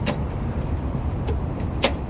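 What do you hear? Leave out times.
Wind rumbling steadily on the microphone in an open field, with faint voices in the background and a few sharp clicks.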